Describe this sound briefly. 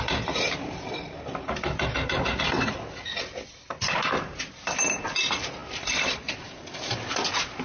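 Hammer tapping a chisel to pare a wooden window frame.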